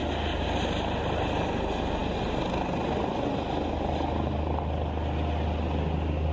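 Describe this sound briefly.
Helicopter coming in to land, its rotors and engine making a loud, steady low drone.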